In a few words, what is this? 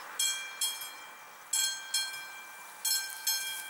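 level crossing bell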